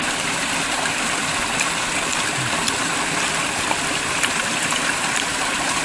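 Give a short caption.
Shallow rocky stream flowing steadily.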